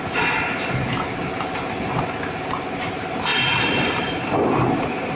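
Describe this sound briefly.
Automatic packaging machine running.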